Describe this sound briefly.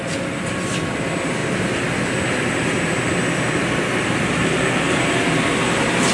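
Steady loud rumbling drone of building HVAC machinery, air-handling fans and ductwork, with a few faint thin tones in it and a few sharp knocks.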